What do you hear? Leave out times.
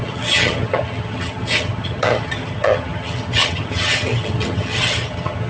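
Metal palette knife smoothing whipped-cream icing on a cake turntable: soft scraping swishes with many light clicks and taps of metal on the turntable and cream bowl, over a steady low hum.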